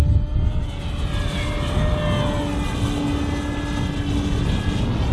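Electric RC aerobatic plane (E-flite Extra 300 3D) flying overhead, its brushless motor and propeller whining, the tone wavering as the throttle changes and the plane moves about the sky.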